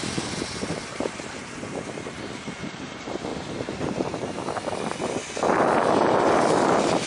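Small electric RC car driving across a beach of sand and broken shells, its wheels crackling and crunching over the shells in irregular bursts. About five and a half seconds in, a loud rushing noise swells up for a second and a half and then drops away.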